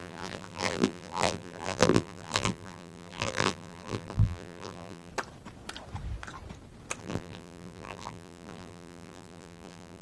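Rhodesian Ridgeback crunching and chewing a hard dog treat, with loud irregular crunches that thin out after about halfway and stop near the end.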